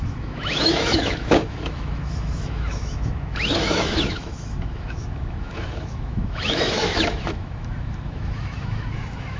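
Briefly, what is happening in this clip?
Electric motor and gear drivetrain of a scale RC rock crawler whining as it climbs over rocks and sand.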